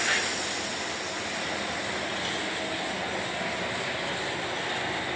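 Heavy industrial machinery running with a steady, loud rumble and rattle.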